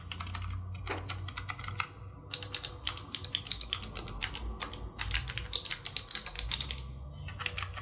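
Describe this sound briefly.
Typing on a Vissles LP85 low-profile keyboard with clicky optical switches: a fast, steady run of keystroke clicks.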